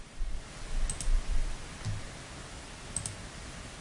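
Computer mouse clicking: a quick double click about a second in and another about three seconds in, with a low rumbling bump underneath during the first half.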